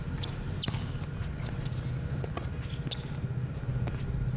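A basketball bouncing on an outdoor court, a few separate sharp thuds during three-point shooting, over a steady low rumble.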